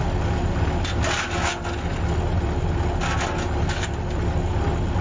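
Kubota DC105X combine harvester running steadily while cutting rice, its diesel engine and threshing drive humming, with two short rasping rushes of noise, about a second in and again about three seconds in.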